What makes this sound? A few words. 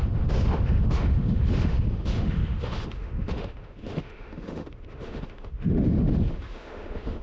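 ice auger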